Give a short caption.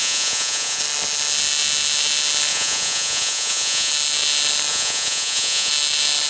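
AC TIG welding arc on aluminum from a PrimeWeld TIG225x buzzing steadily: a smooth, stable arc.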